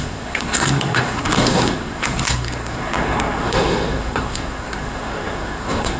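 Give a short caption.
Thin clear plastic wrapping crinkling and crackling as it is peeled off a laptop display panel and crumpled in gloved hands.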